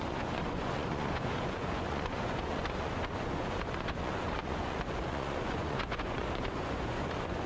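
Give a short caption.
Steady rush of wind and tyre noise from a car travelling at expressway speed, with wind hitting the microphone; it holds even, with no changes.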